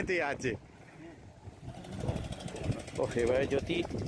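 Men talking in Bengali: one short word, a quiet lull of about a second, then voices again over low outdoor background noise.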